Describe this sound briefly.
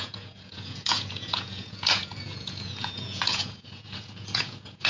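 Raw goat meat being mixed by hand with curd and spices in a steel bowl.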